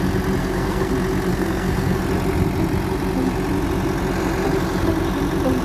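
Recovery truck's engine running steadily, with its power take-off engaged to drive the flatbed's hydraulics.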